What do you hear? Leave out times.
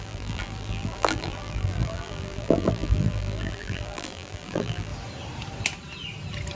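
A wooden paddle stirring and scraping in a cooking pot over a wood-fired clay stove, with scattered knocks.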